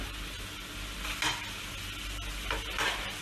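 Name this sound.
frying pan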